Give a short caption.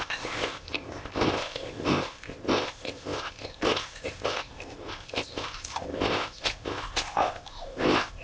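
Close-miked biting and chewing of a brittle slab of stir-fried perilla, flax seeds, pumpkin seeds and dried chilies.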